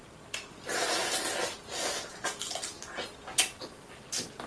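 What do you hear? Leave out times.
Eating sounds at a seafood boil.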